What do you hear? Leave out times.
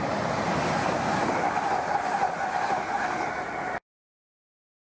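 CrossCountry Voyager diesel multiple unit passing at speed: underfloor diesel engines running with steady wheel-on-rail noise and a few short high chirps from the wheels.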